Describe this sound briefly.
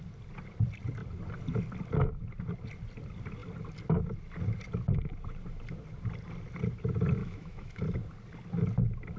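Water slapping and splashing against the hull of a moving kayak.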